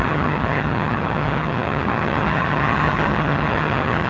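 Common guillemot colony calling: a dense, steady chorus of calls from many birds crowded together on a breeding ledge.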